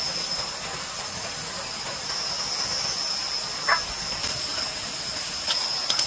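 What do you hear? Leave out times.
Crickets chirping in a steady, high-pitched night chorus.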